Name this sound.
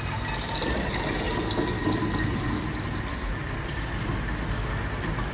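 liquid pouring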